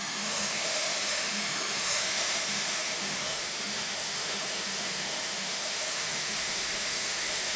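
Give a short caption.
Electric high-pressure drain jetter (pressure-washer pump) running steadily while its hose jets water into a clogged floor drain, a loud, even hiss over a motor hum.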